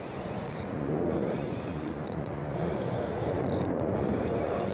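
Spinning reel playing a hooked fish, with short buzzing bursts as the drag gives line, over a steady rushing background noise.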